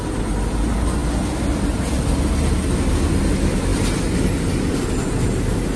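Container semi-trailer truck driving past: a steady low engine rumble and tyre-on-road noise.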